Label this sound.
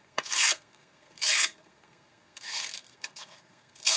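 knife cutting paper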